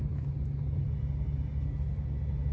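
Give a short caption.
A steady low engine drone, like a machine idling.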